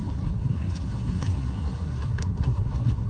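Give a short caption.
Steady low outdoor rumble of wind on the microphone and water at a lakeshore, with a few faint clicks.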